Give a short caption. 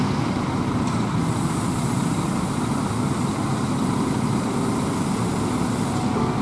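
Steady running of idling diesel bus engines, with a low even rumble of coaches standing close by.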